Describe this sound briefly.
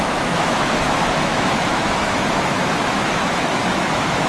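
Small waterfall cascading over rock ledges: a steady rush of falling water.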